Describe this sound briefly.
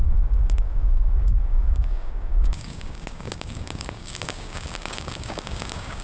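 Wood campfire crackling with frequent sharp pops while a steak grills on a wire grate over the coals.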